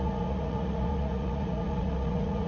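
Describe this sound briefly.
Steady cabin drone of a Bombardier CRJ700's rear-mounted GE CF34 turbofan engines, heard from inside the cabin: an even hum with several held whining tones that neither rise nor fall.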